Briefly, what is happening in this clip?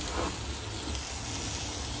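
Buttered bread slices frying in a pan, sizzling steadily.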